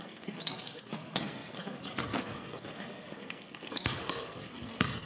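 Sneakers squeaking on a gym floor in many short, high chirps during play, with a basketball being dribbled and bouncing on the hardwood.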